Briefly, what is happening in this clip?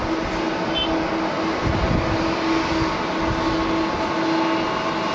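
Jet engines of a Boeing 777 airliner running steadily at taxi power, a whine of several held tones over a rushing roar.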